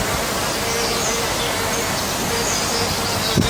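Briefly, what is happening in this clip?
Outdoor ambience.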